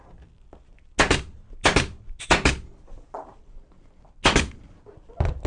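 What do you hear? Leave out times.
Pneumatic upholstery staple gun firing staples through muslin into a wooden seat frame.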